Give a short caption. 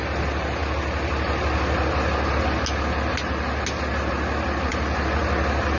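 Wheeled excavator's engine idling steadily with a strong low hum.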